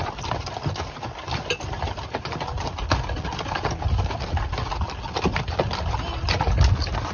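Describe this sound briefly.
Hooves of a mule pack string plodding past on a dirt trail: a run of irregular clip-clops and knocks over a steady low rumble.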